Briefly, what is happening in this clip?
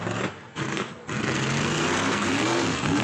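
Off-road freestyle buggy's engine revving hard again and again.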